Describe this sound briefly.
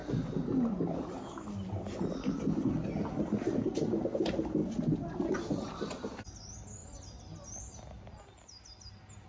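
Indistinct chatter of visitors, adults and children, with no clear words.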